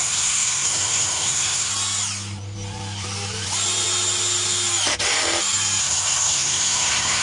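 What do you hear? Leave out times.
Parkside cordless drill drilling holes and driving screws into particle board.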